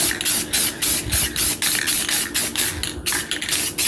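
Aerosol spray paint can giving short hissing bursts, about four a second, as a plastic car interior trim piece is sprayed black. A faint steady low hum sits underneath.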